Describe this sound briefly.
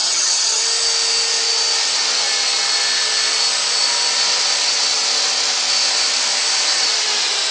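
An Esky Honey Bee King V3 RC helicopter's electric motors and spinning rotor blades give a steady high-pitched whine.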